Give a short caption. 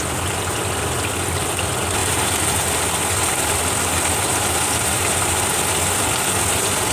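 Beef liver frying down in ghee in a pan, a steady faint sizzle and bubble with no stirring, at the last bhuna stage as the liquid cooks off.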